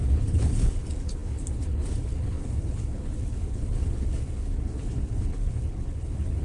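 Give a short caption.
Steady low rumble of a car driving along a road, engine and tyre noise heard from inside the vehicle.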